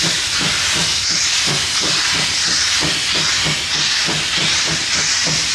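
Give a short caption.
Steam locomotive starting away under load: a loud, steady hiss of steam from its open cylinder drain cocks, with exhaust chuffs that begin slow and quicken steadily as it gathers speed.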